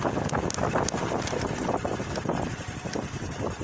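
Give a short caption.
Small motorcycle engine running while riding over a dirt track, with wind on the microphone.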